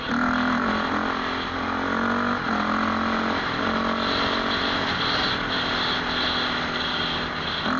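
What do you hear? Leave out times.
Dirt bike engine running under way on a gravel track.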